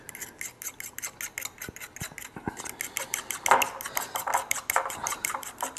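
A metal spoon stirring and scraping around a bowl, mixing mayonnaise into melted butter to make a smooth sauce base: a quick, even run of light clinks, about five or six a second, growing louder a little past halfway.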